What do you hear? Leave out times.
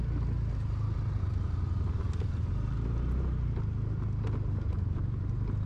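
Motorcycle engine running steadily while riding, a constant low drone with a few faint clicks.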